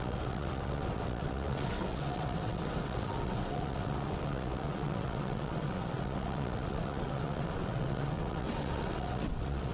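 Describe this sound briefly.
Hanshin 5500 series electric train running: a steady rumble of wheels and motors.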